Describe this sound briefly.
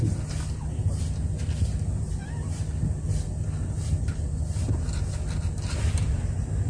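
Steady low background rumble with scattered small knocks and clicks.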